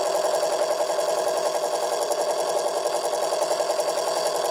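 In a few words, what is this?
underwater scooter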